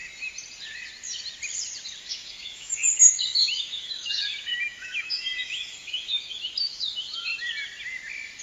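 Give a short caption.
Many songbirds singing and chirping at once, a dense overlapping mix of short high calls and trills, picked up by a trail camera's microphone.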